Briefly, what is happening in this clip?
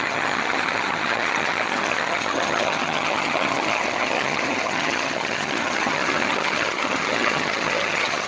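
Muddy floodwater from heavy rain rushing fast and turbulent down a swollen channel: a loud, steady rushing.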